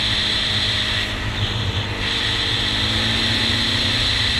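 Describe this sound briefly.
Honda TRX400EX quad's single-cylinder four-stroke engine running at speed, with wind rushing over the helmet-mounted microphone.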